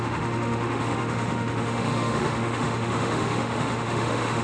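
Stationary diesel engine running steadily, driving the blower fan of a corn bed dryer, with an even hum.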